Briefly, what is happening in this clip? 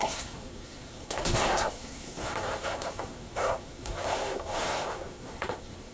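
Irregular handling noise from gloved hands working with in-ear earphones, their silicone ear tips, cable and plastic packaging: scattered rustles and crinkles with light clicks and taps.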